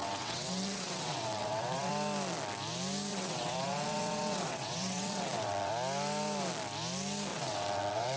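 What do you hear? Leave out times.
Zenoah BCZ261 brush cutter's 25.4 cc two-stroke engine running at work with a saw-type nylon cutter head.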